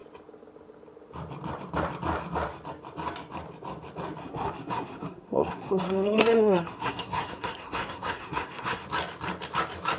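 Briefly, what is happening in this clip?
Hand hacksaw cutting a cured acrylic-based SLA resin 3D print held in a bench vise.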